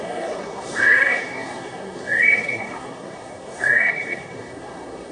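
Three short, high whistled notes about a second and a half apart, each sliding up briefly at its start and then holding steady.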